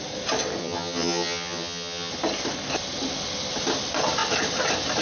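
Tomato-onion spice masala sizzling as it fries in an aluminium kadai, stirred with a steel spoon that scrapes and clicks against the pan now and then.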